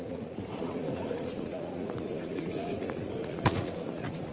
Ottignies-Louvain-la-Neuve, Belgium - Louvain-La-Neuve, a welcoming city
Sound of my city. In first stationary on the 3 first minutes, young people playing football. After, this is a walk into the city. You can hear all the bars, the restaurants, and simply people drinking beers or juices into the streets. Also young people cheating, a baby and a few tourists walking... This is a welcoming city. It's a quiet business day and everybody is easygoing.
8 August 2018, 20:15